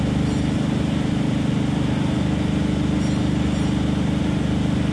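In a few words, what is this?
train engine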